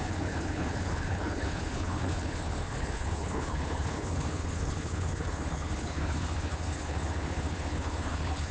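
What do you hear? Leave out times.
Diesel engines of vintage Caterpillar crawler dozers running under load while pushing and levelling dirt: a loud, steady low engine drone.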